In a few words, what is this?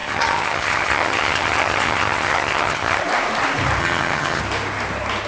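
audience applause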